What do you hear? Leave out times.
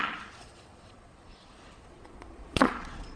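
Percussion blows on a flint core being knapped.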